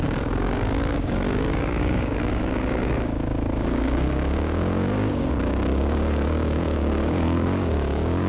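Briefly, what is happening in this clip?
Yamaha Raptor 700 quad's single-cylinder engine, loud and close from the rider's helmet, revving up and down again and again as it is ridden off-road.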